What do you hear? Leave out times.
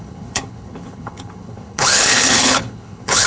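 Power drill with a Phillips bit backing a screw out of an aluminium pet-door frame: a sharp click.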